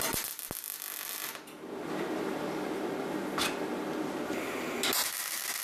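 Gas-shielded MIG welder laying two short tack welds on sheet steel. The arc crackles for about a second and a half near the start, then again from about four and a half seconds in, with a low steady hum between.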